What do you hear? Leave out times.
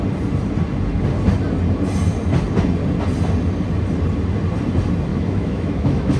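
Sagano Romantic Train running along the line, heard from its open-air carriage: a steady heavy rumble of wheels on rail, with scattered clicks throughout.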